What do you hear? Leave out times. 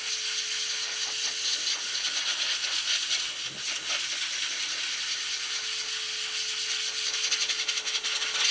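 Dog grooming dryer blowing air from its hose onto a Bedlington terrier's wet coat: a steady rushing hiss, with a faint hum that fades in and out.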